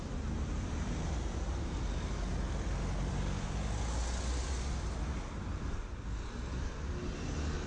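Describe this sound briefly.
Steady city road traffic noise, car engines and tyres, from a scooter riding among cars, with a heavy low rumble.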